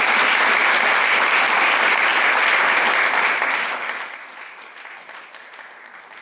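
Audience applauding, fading away about three and a half seconds in.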